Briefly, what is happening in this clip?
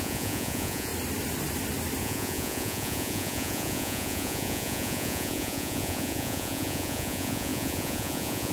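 Steady rushing of a fast, flood-swollen river churning over rapids.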